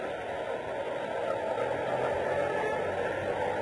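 Steady background hiss of an old lecture recording, with no distinct sound; a faint low hum comes in about halfway.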